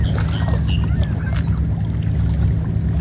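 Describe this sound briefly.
A flock of seabirds resting on the water calling.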